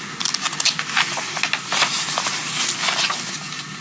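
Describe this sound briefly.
A paper instruction sheet and packaging being handled and unfolded.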